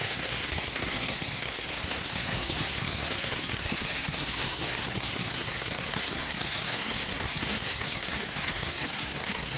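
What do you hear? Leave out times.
String firecrackers going off in a dense, unbroken crackle of rapid small bangs.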